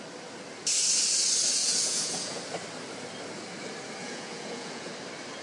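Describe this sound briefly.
SEPTA Silverliner IV electric commuter train passing close by and running away down the line. Its wheel and rail noise builds.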